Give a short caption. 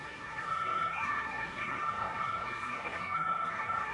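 German emergency vehicle's two-tone siren (Martinhorn), switching back and forth between two pitches over city traffic noise.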